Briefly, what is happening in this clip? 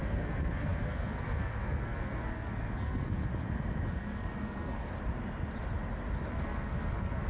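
Steady low rumble with an even hiss, no distinct events.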